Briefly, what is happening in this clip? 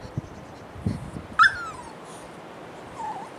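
Puppies yipping and whimpering.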